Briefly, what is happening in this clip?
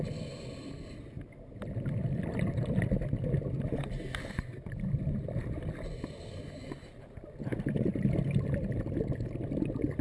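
Scuba regulator breathing underwater.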